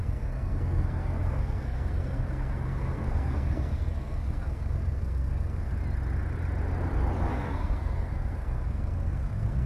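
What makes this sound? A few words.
car engine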